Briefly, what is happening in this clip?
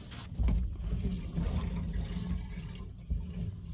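Water rushing into the hydronic copper pipework as the shut-off valve is opened, refilling the line through the newly pressed zone valve.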